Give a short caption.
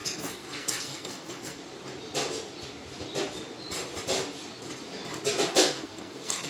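Hilsa being cut into steaks on a bonti blade: irregular crunches, scrapes and knocks as the fish is pressed down through the blade, with clinks of handling among them.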